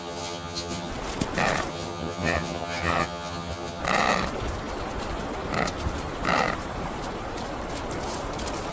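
Adélie penguins giving short, harsh squawking calls, about seven of them spaced irregularly, over a faint steady hiss.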